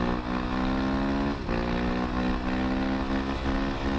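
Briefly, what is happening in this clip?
Honda CRF450RL's 450 cc single-cylinder four-stroke engine under way, pulling up through the gears: the pitch climbs steadily and drops at each upshift.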